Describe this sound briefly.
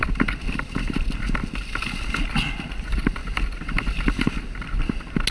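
Mountain bike riding down a rocky dirt singletrack: a continuous rattle and clatter of tyres over stones and roots and the bike shaking.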